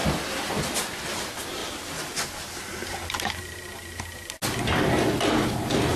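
Scattered light clicks and knocks of things being handled on a table, with a quick little rattle about three and a half seconds in and two louder knocks near the end, the second the loudest.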